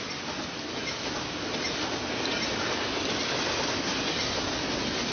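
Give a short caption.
Double-stack container freight cars rolling past close by: a steady noise of steel wheels on rail, with a few sharp clicks from the wheels.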